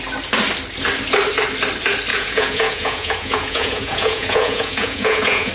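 Kitchen tap water splashing into a stainless steel sink while a plastic baby bottle is rinsed and shaken under the stream. From about half a second in there is a quick, irregular run of sloshes and splashes.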